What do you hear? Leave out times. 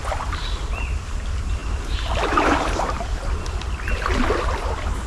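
Outdoor ambience by a small flowing canal.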